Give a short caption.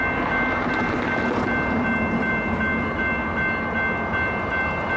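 GE diesel freight locomotive's air horn sounding a grade-crossing signal.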